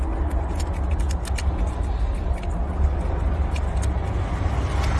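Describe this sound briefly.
Prairie dogs chewing a crunchy donut-shaped treat: scattered small crunching clicks over a steady low rumble.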